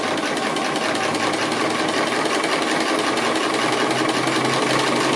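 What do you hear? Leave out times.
Bernina sewing machine running steadily as it free-motion stitches through the applique, batting and stabilizer.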